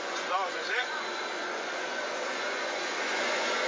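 A steady, loud rushing noise, with a brief snatch of voice about half a second to a second in.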